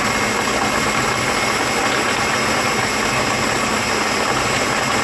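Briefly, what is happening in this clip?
Electric stand mixer running steadily, its balloon whisk beating egg whites into meringue. The motor gives an even hum with a faint steady whine on top.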